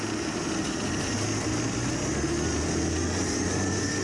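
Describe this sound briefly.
DIY electric snowmobile with an ME1115 motor pulling away and riding over snow.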